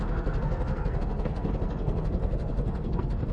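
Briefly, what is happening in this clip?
The 15-inch gauge steam locomotive River Mite and its train running along the line: a steady, even rumble of the train in motion.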